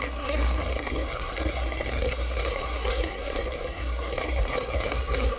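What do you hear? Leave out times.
Mountain bike ride heard from a handlebar-mounted GoPro: a steady rumble of tyres over the dirt trail, with the bike rattling in many small knocks and wind buffeting the microphone.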